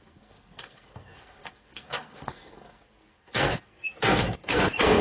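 Soft clicks and knocks as someone climbs into an old Jeep, then, about three and a half seconds in, a run of four loud, heavy bangs in under two seconds: the Jeep's metal door slamming and the body being banged.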